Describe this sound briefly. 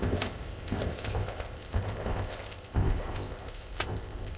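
Miso-marinated redfish fillet sizzling over charcoal on a shichirin grill.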